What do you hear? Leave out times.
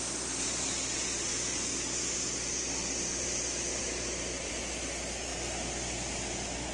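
Steady machine drone with a constant low hum, like a parked emergency vehicle's engine or onboard generator running.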